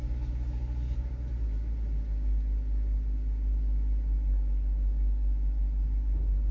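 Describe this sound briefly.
Steady low engine rumble heard from inside a car while stopped in line.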